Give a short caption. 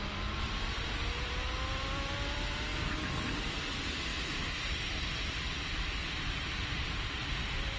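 Wind rushing over a shoulder-mounted action camera on a 2017 Honda Fireblade SP at track speed. Under it.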